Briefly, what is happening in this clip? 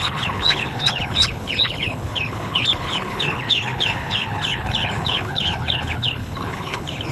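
Ducklings peeping continuously, a rapid run of short, high, falling peeps.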